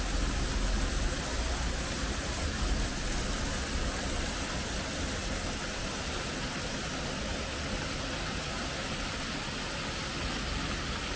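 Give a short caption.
Steady rushing of hot-spring water flowing through the Yubatake's wooden channels.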